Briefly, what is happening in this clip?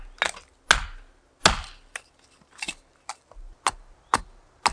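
Small carving axe chopping into a green-wood spoon blank on a chopping block, hewing it to shape.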